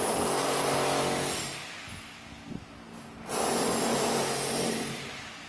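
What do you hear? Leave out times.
A trowel scraping and spreading cement tile mortar over a concrete floor.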